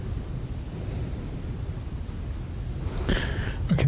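Steady hiss of background recording noise. Just before the end, a short breathy sound and the start of a man's voice cut in.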